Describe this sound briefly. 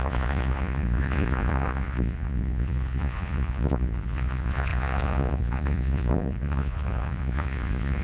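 Wind buffeting the microphone over mountain bike tyres rolling on a dirt trail, with frequent knocks and rattles from the bike over bumps.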